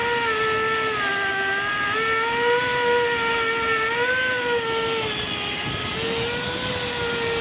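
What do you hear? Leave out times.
Motor of a portable on-site crankpin machining tool running continuously.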